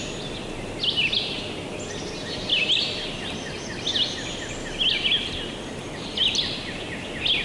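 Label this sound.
songbird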